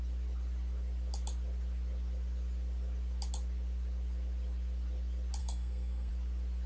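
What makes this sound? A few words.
computer mouse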